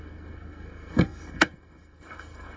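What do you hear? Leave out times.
Cargo-floor storage lid in an SUV's boot being lowered and shut.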